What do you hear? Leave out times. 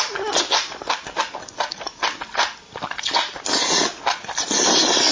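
Close-miked eating: wet chewing with many sharp crunches, from crisp pickled Laba garlic and chilli-sauced enoki mushrooms.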